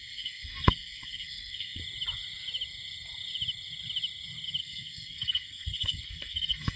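Night chorus of crickets and other insects: steady high-pitched trilling with a pulse that repeats about twice a second. A single sharp click comes about half a second in, and some low rumbling comes near the end.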